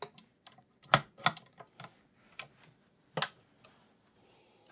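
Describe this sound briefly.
Sharp metal clicks and knocks as the flat paddle beater is fitted onto the shaft of a KitchenAid stand mixer.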